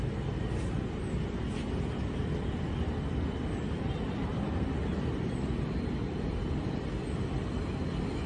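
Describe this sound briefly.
Steady low rumble of outdoor background noise.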